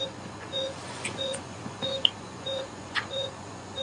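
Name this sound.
patient monitor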